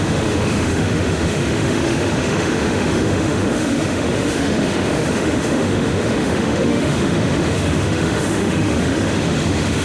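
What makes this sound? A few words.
freight train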